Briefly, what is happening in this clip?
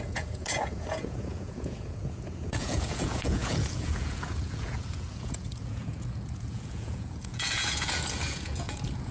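A string of light clinks and knocks, like cooking utensils handled outdoors, over a steady hiss.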